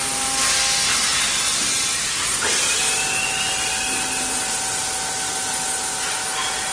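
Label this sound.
drone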